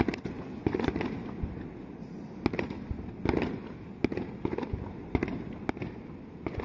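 Aerial firework shells bursting one after another: a steady run of sharp bangs, often several close together, with echoes smearing after them.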